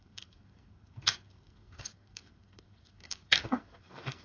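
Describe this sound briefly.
Black plastic gearbox housing and electric motor of an RC car kit being handled and screwed together: faint scattered clicks.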